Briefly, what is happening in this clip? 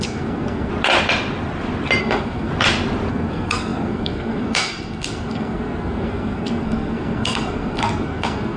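Close-up eating sounds from a seafood boil meal.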